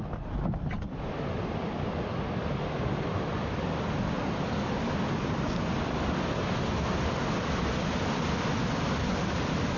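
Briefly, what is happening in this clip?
Whitewater rushing over a Class 3 ledge rapid: an even, steady rush of water.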